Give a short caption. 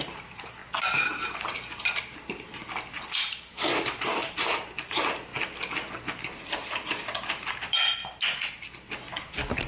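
Metal spoon repeatedly clinking and scraping against a ceramic soup bowl at irregular intervals, with eating sounds of pozole broth being spooned into the mouth and chewed in between.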